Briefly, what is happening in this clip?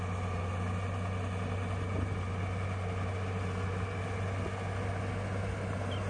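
Heavy earthmoving machine's diesel engine running steadily under load.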